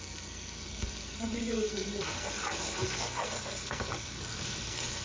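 Chopped onions, bell pepper and celery sizzling in a large aluminum pot as they sweat down, while a wooden spoon stirs and scrapes through them. The sizzle is steady, with scattered scrapes of the spoon.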